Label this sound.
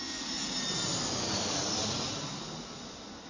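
jet airliner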